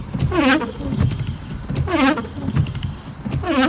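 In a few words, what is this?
windscreen wiper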